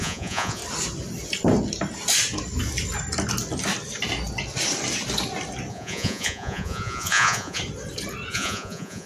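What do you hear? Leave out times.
Eating sounds: mouth noises of a man chewing rice eaten by hand from a steel plate, with several sharp clicks scattered through.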